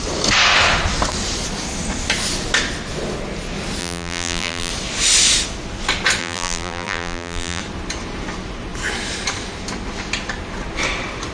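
Hands handling and fitting a scooter's plastic body panels. A loud scrape or rustle comes about half a second in, followed by scattered sharp clicks and light knocks of plastic parts.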